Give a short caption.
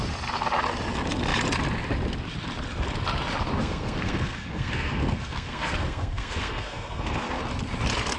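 Mountain bike riding fast down a dirt singletrack: a steady rush of wind on the microphone and tyre noise, with many sharp clattering knocks as the bike goes over bumps.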